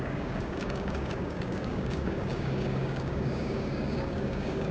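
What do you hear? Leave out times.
Steady low hum of a large indoor hall, with scattered faint clicks.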